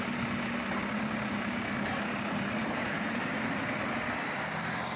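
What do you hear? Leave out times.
2011 Mack LEU garbage truck with a Labrie Automizer automated side-loader.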